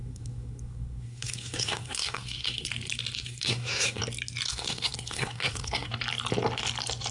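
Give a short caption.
Close-miked biting and chewing of BHC Bombastic sauce-glazed fried chicken: a dense run of quick crackly mouth clicks and light crunches.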